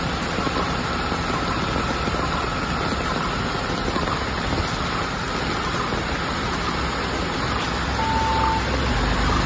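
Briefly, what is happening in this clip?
Tata Punch compact SUV's engine running at low speed while the car is manoeuvred slowly, heard from outside.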